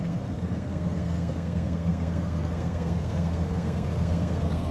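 Kubota DC-105X rice combine harvester running steadily while cutting and threshing rice, a constant low engine hum with machine noise over it.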